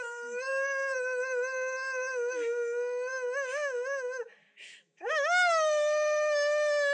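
Lurcher howling, left behind while his companion greyhound is out on a walk: one long howl of about five seconds that wavers near its end, a brief pause, then a second long, steady howl starting about five seconds in.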